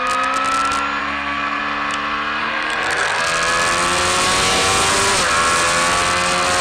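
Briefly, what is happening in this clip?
Motorcycle engine at racing speed, heard from a camera on the bike.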